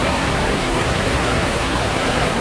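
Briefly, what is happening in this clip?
Waterfall in heavy flow: a loud, steady rush of falling water.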